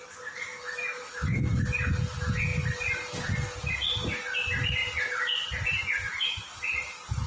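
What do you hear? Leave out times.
Small birds chirping in quick, repeated twitters.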